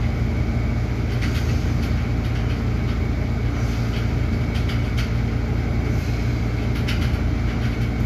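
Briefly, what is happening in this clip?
Steady low machine hum that does not change over the whole stretch, with faint light clicks now and then.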